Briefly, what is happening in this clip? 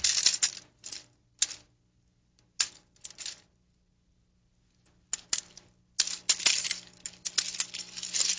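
Clinking and rattling of a manual wheelchair's metal frame and wheels as it is sat in and pushed across a wooden floor, mixed with rustling of a blanket, in irregular clusters of clicks over a faint steady hum.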